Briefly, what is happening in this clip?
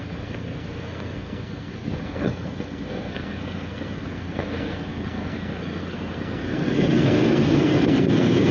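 A four-wheel drive coming along a rocky dirt track.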